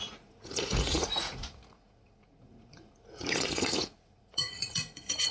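Soup slurped noisily off a spoon, twice, each slurp about a second long, followed near the end by a quick run of sharp clicks and smacks.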